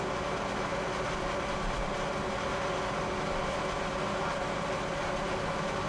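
Steady background machine hum with a few faint steady tones in it, running evenly throughout with no distinct clicks or knocks.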